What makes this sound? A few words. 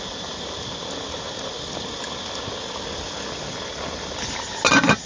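pot lid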